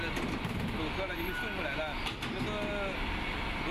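A man speaking Mandarin over a steady low engine rumble from a vehicle running nearby.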